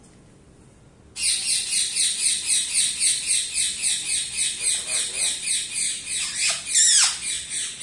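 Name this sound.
parakeet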